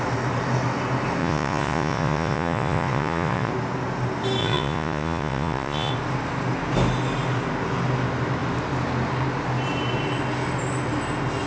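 Steady road-traffic noise with a constant low hum, and two short horn toots around the middle.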